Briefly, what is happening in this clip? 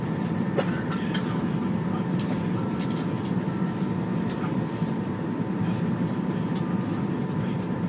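Steady running noise heard inside the passenger car of a Flytoget electric airport express train at speed, with a faint steady whine.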